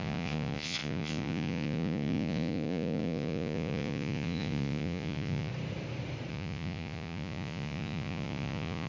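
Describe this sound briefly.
Electric stick welding on a steel exhaust silencer: the arc's steady crackling hiss. Road traffic is heard behind it.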